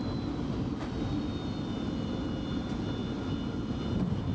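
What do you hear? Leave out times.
Jet airliner cabin noise through landing: steady engine and airflow noise.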